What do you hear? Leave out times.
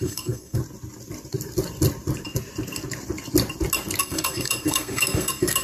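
Wire whisk beating a thick sauce in a glass bowl: rapid, uneven clicking of the metal tines against the glass.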